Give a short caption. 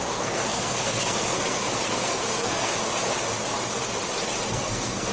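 Heavy thunderstorm downpour.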